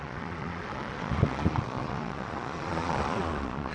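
Road traffic: cars passing on a city avenue, a steady rush of engines and tyres that swells about three seconds in as a car goes by. A couple of short knocks sound about one and a half seconds in.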